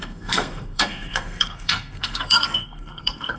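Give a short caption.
Wrench and stainless steel nuts clinking and clicking against the exhaust studs and chrome pipe as the nuts are worked on under the motorcycle, in many sharp, irregular metal taps.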